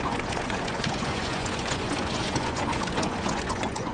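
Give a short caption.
Added street soundtrack of horse-drawn traffic: many horses' hooves clip-clopping in a dense, steady clatter, with carriages rolling along.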